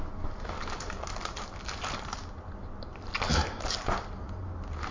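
Cardboard shipping box and its packing being handled and unpacked: a short crinkling rustle at the start, quiet handling, then more rustling and one sharp tap about three and a half seconds in.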